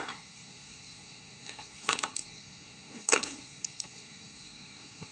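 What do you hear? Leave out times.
Scattered small clicks and brief clattering of LED bulb parts being handled: the plastic bulb housing and metal LED plate knocked and set about.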